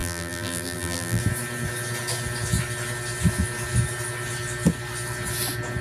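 Steady motor hum, like a room fan, with several soft, low thumps scattered through it.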